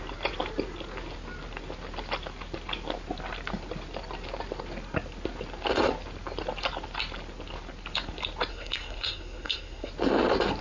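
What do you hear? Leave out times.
Close-miked eating of thick, chewy noodle strips in chili oil: a steady run of wet chewing and mouth smacks.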